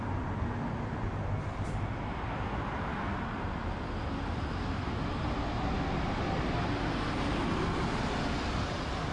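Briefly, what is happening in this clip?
MAN double-decker diesel bus running at the stop with a steady low engine hum.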